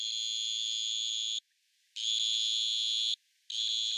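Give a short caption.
Two-spotted tree cricket (Neoxabea punctata) singing.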